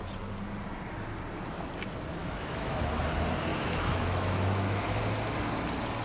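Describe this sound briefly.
Subaru Legacy B4 2.0GT's EJ20 turbocharged flat-four being started.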